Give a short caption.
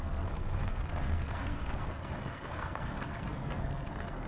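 Steady rushing wind noise on the action camera's microphone with the low rumble of fat bicycle tyres rolling along while riding a fatbike, and a few faint ticks.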